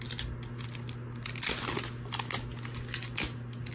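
A small mystery-mini package being torn open and crinkled by hand: irregular crackles and clicks of thin wrapping, loudest a little over one and a half seconds in.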